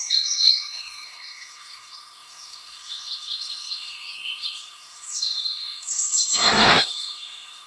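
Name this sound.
bird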